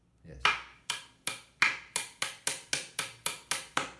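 A hammer striking a pine bed-frame board fitted with wooden dowels, a run of about thirteen sharp blows that starts about half a second in and quickens from about two blows a second to about five.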